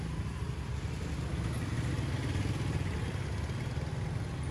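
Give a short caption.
Road traffic.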